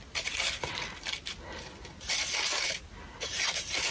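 Paper rose petals rustling and crinkling under the fingers as they are pressed onto the glued rose, in several short, faint scratchy stretches, the longest about two seconds in.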